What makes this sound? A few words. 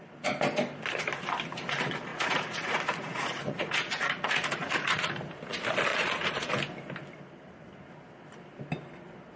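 plastic packet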